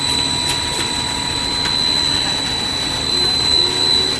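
Twin-screw food extruder line running: steady machine noise with a constant high-pitched whine and a few faint ticks.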